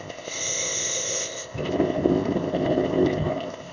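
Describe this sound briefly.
Scuba regulator breathing recorded underwater.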